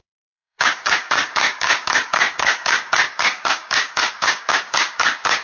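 Sharp claps in a steady, even beat, about four a second. They start about half a second in, after a moment of dead silence.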